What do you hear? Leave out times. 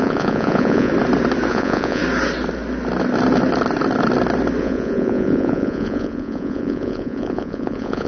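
Yamaha Cygnus X 125 cc single-cylinder four-stroke scooter running on the move, mixed with wind and road noise, the sound swelling and easing several times as the throttle opens and closes.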